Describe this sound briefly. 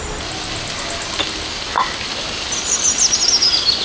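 Banana flower bhaaji sizzling quietly in a clay pot over a wood fire, with sharp clinks of utensils and crockery.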